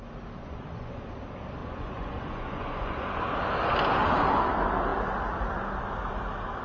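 Outdoor traffic noise: a car passing, its rushing tyre and engine noise swelling to a peak about halfway through and then easing off. It cuts off suddenly near the end.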